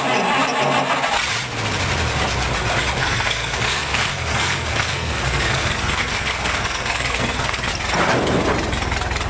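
Rat rod's engine cranked on the starter, catching about one and a half seconds in and settling into a steady low idle, with a brief rise in engine noise near the end as the car starts to roll.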